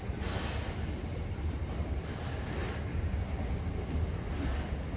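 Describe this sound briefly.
Container wagons of a long intermodal freight train rolling past on the track: a steady low rumble of steel wheels on rail.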